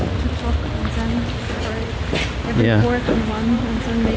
walking on Karl-Liebknecht-Str, Aporee workshop
radio aporee sound tracks workshop GPS positioning walk part 2